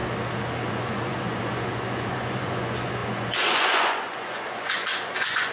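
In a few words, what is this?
rifle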